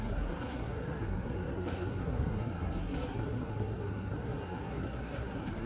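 Motorcycle riding in city traffic: steady engine and road noise, with a few faint clicks.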